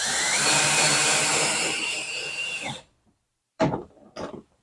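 Cordless drill driving a screw through an L-bracket into the divider pole: the motor whine rises in pitch as it spins up, holds steady for about three seconds and cuts off suddenly. Two short knocks follow near the end.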